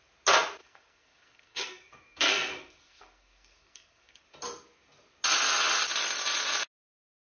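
Aluminium bicycle rim knocking against a steel frame and its rollers, four separate knocks, as it is set in place. Near the end there is about a second and a half of loud, harsh scraping that stops abruptly.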